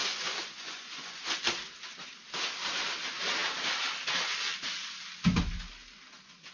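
Thin clear plastic bag rustling and crinkling as it is pulled off a large RC truck and crumpled up by hand. A single dull thump comes about five seconds in, followed by a few faint clicks.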